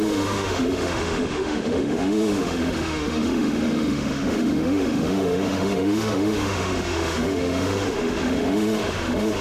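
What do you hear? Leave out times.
Dirt bike engine on a trail ride, revving up and down again and again as the throttle is opened and closed.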